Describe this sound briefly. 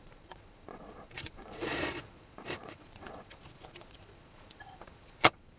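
Small metal parts clicking, tapping and scraping as a piston and its wrist pin are handled and fitted onto the connecting rod of a cast-aluminium engine crankcase.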